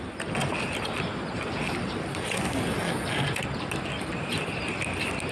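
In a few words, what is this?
river ambience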